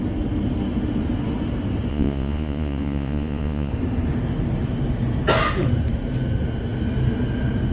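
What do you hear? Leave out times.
Electric suburban train heard from on board, running with a steady low hum and high whining tones. A few sharp knocks come through.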